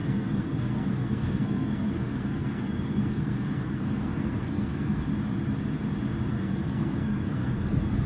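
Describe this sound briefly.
Steady cabin noise inside a Boeing 787-9 airliner taxiing after landing: a continuous low rumble and hum, with faint, even high-pitched tones above it.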